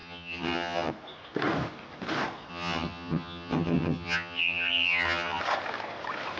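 Fresh green leaves rustling as they are handled and tipped from a bamboo basket into a wooden bucket, with a few sharp knocks about three and a half seconds in. A bird gives one short chirp that rises and falls about four and a half seconds in.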